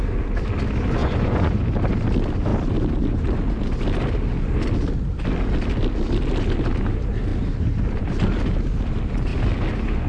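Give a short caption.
Wind buffeting an action-camera microphone on a Merida Big Trail 500 hardtail mountain bike riding down a dirt and gravel trail, over steady tyre rumble and scattered knocks and clatter from the bike jolting over stones.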